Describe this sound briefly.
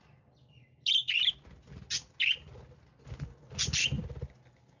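Budgerigars chirping.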